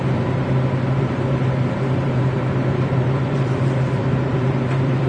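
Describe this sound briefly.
Conveyor pizza oven's blower running, a steady drone with a strong low hum.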